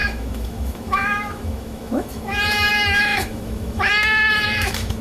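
F6 Savannah cat meowing repeatedly: the tail of one meow at the start, then three high meows, each up to about a second long, the last two the longest and loudest.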